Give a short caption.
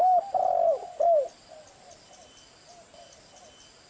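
Spotted dove (Streptopelia chinensis) cooing.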